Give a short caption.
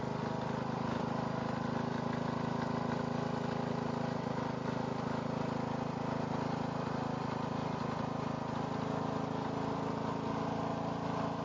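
Carver 168 single-cylinder four-stroke engine, with a newly replaced piston, running steadily with no change in speed.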